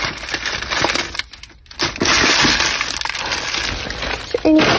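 Crinkling and rustling, like plastic wrappers or bags being handled, with a short quiet gap about one and a half seconds in and louder rustling after it.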